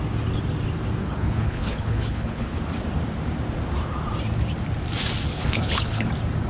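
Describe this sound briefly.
Steady low wind rumble on the microphone, with short, high bird chirps now and then.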